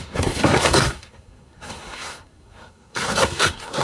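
Rustling and handling of gift packaging in two spells, the first about a second long and the second starting about three seconds in, with a quiet gap between them.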